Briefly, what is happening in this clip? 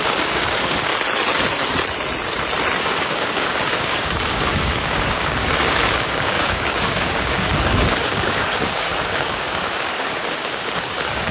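Heavy rain pouring onto a paved street and puddles: a steady, dense hiss of drops splashing.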